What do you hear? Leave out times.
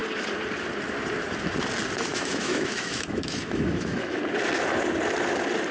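Downhill racing skis scraping and chattering on hard, icy snow through high-speed turns, a continuous rushing scrape.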